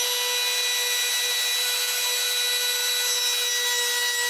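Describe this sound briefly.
Bosch palm router running at a steady high whine, its bit cutting an internal thread into a slowly turning wooden nut blank on a metal lathe.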